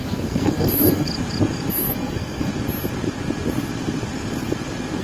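Steady, rough rumble of a moving vehicle, its engine and road noise running continuously.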